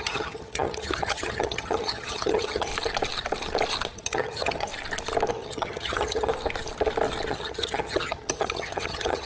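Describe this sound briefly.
A metal utensil stirring thick, wet banana bread batter of mashed banana, eggs and yogurt in a glass mixing bowl. The strokes are fast and continuous, with quick repeated clicks of metal against the glass.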